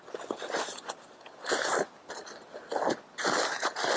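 Crinkling, rustling nylon of a tent stuff sack being handled as its compression straps are loosened, in several short bursts that come mostly in the second half.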